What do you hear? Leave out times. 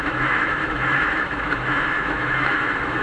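1996 Arctic Cat Bearcat 340 snowmobile's two-stroke engine running steadily at cruising speed while the machine is under way, at an even level with no change in pitch.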